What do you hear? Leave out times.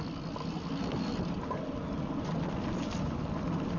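Bicycle riding along a dirt forest trail, heard through a bike-mounted action camera: steady tyre rumble and wind on the microphone, with scattered small clicks and knocks as the bike rattles over bumps.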